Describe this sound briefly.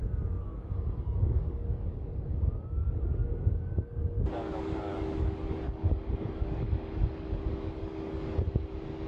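Jet airliner engine noise over a low rumble.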